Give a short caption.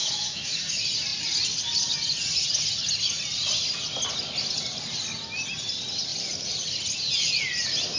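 Many caged songbirds of mixed species chirping and twittering at once in a dense, unbroken high-pitched chorus.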